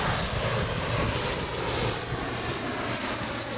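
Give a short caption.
An airliner's engines passing close by: a steady loud rumble with a high whine.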